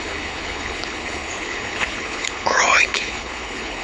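Steady outdoor background hiss, with a few light clicks and one brief whisper about three seconds in.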